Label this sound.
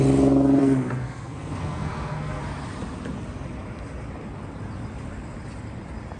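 vehicle engine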